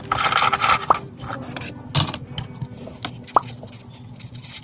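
Pens being handled: a few small clicks and taps of plastic pens, with a brief scratchy rustle in the first second.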